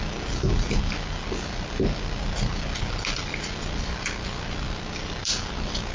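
Origami paper being folded and creased by hand on a tabletop: faint scattered crinkles and rustles, two soft thumps early on, and a few sharp crisp clicks, the loudest about five and a half seconds in.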